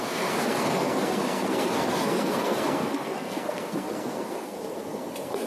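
Sea waves washing steadily on the shore, with a few faint clicks near the end.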